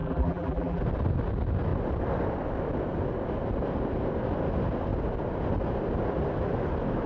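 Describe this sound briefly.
A motorcycle cruising at a steady speed, heard from a camera mounted on the bike: wind rushing over the microphone blends with engine and road noise into an even, unbroken drone.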